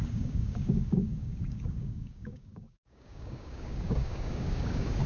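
A kayak moving on a lake: a low wind rumble on the microphone with a few faint knocks and water sounds from the hull and gear. The sound fades out briefly about halfway through and comes back.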